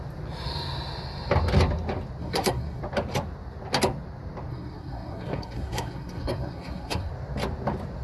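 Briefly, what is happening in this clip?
Irregular sharp metallic clicks and clacks from a Toyota Tacoma tailgate latch mechanism and its linkage rods being worked by hand, with a dull hum beneath.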